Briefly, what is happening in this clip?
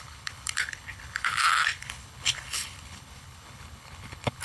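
Soft modelling clay handled in silicone moulds.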